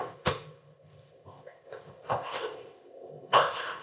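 Kitchen knife cutting raw pork into chunks on a wooden cutting board. Four knocks of the blade on the board, two quick ones just after the start and the loudest near the end.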